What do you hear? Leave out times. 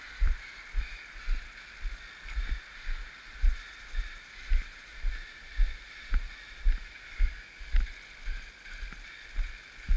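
A jogger's running footfalls.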